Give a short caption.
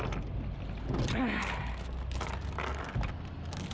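Anchor chain clanking and rattling over a sailboat's bow roller as the anchor is brought aboard, with the boat's engine running low underneath.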